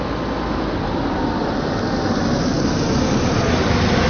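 Road vehicle noise that starts suddenly and swells gradually over about four seconds, as a vehicle draws near.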